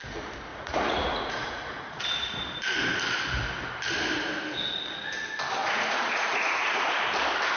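A table tennis rally: a series of sharp clicks of the ball on bats and table, each ringing on in the hall. About five and a half seconds in, as the point ends, a dense steady crowd noise takes over.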